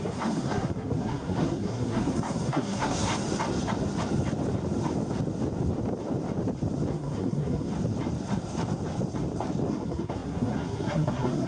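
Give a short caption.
A steam-hauled train running at speed, heard from an open carriage window: steady locomotive exhaust and hiss mixed with the clatter of wheels over the rails.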